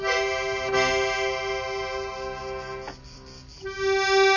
Island Korcula, Croatia, crickets and accordion - a forgotten village
Andrija Bilis playing accordion in front of his house in Zrnovo
26 August 1996